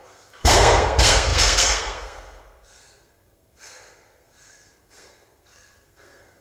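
Loaded barbell dropped to the floor after a clean: a heavy thud about half a second in, followed by a couple of smaller bounces that die away over about two seconds, then faint hard breathing.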